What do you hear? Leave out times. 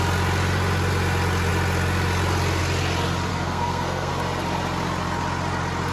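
Tractor engine running steadily with a low hum.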